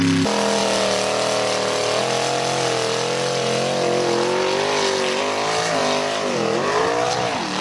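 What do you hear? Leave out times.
Mega truck engines revving hard through a mud pit, the engine note repeatedly climbing and dropping back.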